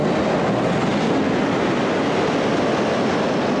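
Loud, steady rushing noise with no pitch, beat or change, filling the gap between words.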